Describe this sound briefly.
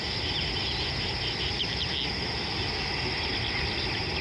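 Steady, high-pitched drone of an insect chorus, with many short bird chirps scattered through it and a few louder, sharper bird calls.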